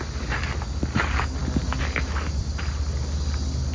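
Footsteps on gravel: a handful of faint, irregular steps.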